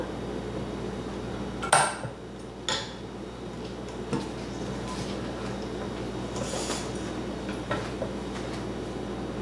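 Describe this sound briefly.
Scattered clicks, clinks and knocks of a badminton racket and its string clamps being handled on a Klippermate M140 stringing machine as the racket is turned around, about nine in all.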